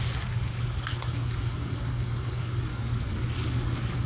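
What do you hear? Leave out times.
Leaves rustling as young radish seedlings are pulled and handled during thinning.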